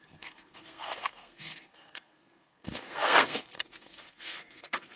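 Plastic packaging rustling and crinkling in irregular bursts as it is handled, loudest about three seconds in.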